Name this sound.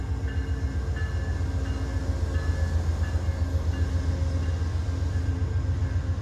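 passenger train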